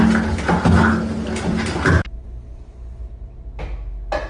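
A small white terrier growling as it pulls at a toilet paper roll, with paper tearing and knocking, for about two seconds. It cuts off suddenly, leaving a much quieter room with a couple of faint rustles.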